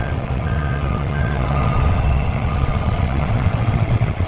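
Heavy-truck diesel engine running with a steady low rumble, while a backup alarm beeps repeatedly in short tones at two pitches.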